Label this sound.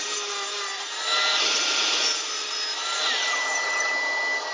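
miter saw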